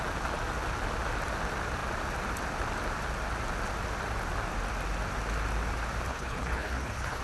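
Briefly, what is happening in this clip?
Steady rain falling on wet paving, an even hiss with a low rumble underneath.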